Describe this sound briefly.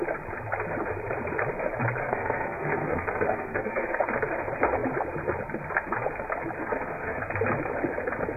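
Water spilling from the tiers of a stone garden fountain and splashing and dripping into its basin: a steady, dull splashing with no highs.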